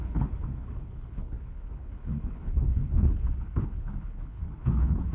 Severodvinsk, Russia - railway crossing
Railway crossing.
Железнодорожный переезд на проспекте Морском.
Severodvinsk, Arkhangelsk Oblast, Russia